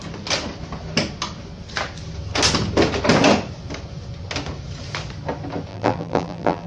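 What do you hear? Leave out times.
Plastic clicks and knocks from the rear cabinet of a Sony Wega CRT TV being handled.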